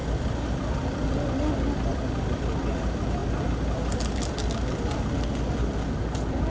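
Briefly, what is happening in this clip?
A Ford SUV's engine idling with a steady low rumble.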